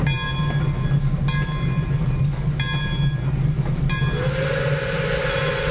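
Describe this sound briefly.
Steady low rumble of the 2-8-4 Berkshire steam locomotive Pere Marquette 1225 running.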